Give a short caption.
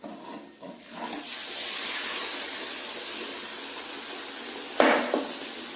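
Boiled chana dal paste sizzling as it fries in hot ghee in a metal kadhai, stirred with a spatula that scrapes the pan.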